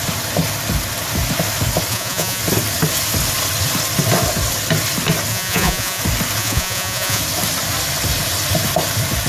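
Wooden spatula stirring and scraping a sizzling stir-fry of sliced cucumber and egg in a nonstick wok, over a steady frying hiss. Short knocks of the spatula on the pan come throughout, the sharpest about eight and a half seconds in.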